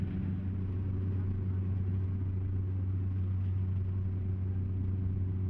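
Beechcraft King Air's twin PT6A turboprop engines and propellers heard inside the cabin: a loud, steady drone with a low, constant hum.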